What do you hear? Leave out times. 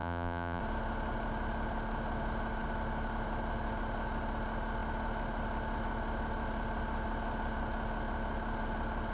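Cummins ISX15 inline-six diesel engine idling steadily on a run stand.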